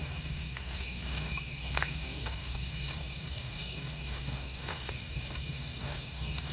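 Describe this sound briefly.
Crickets calling at night in a steady chorus, a continuous high trill at two pitches, with scattered clicks of footsteps close by and a low steady rumble beneath.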